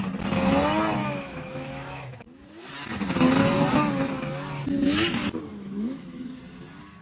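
Snowmobile engine revving up and down as the sled rides past, its pitch rising and falling. It breaks off briefly about two and a half seconds in, revs again, and cuts off suddenly just before the end.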